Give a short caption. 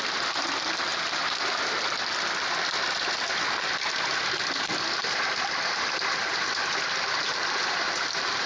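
Steady rain falling, with many scattered sharp ticks of drops striking nearby, over the running of a small rain-fed stream.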